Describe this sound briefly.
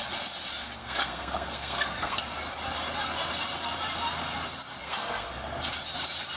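Shantui SD16 crawler bulldozer working, its diesel engine running under load while the steel tracks clank and squeal as it pushes soil and rocks.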